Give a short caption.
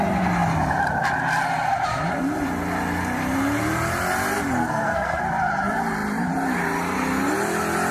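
Turbocharged Chevrolet Silverado's engine revving hard while drifting, its pitch rising and falling over and over, with tires squealing and skidding.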